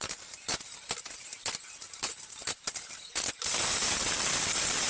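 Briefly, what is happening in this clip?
Dishes and utensils clinking and knocking as they are scrubbed in a kitchen sink, with the tap running in bursts.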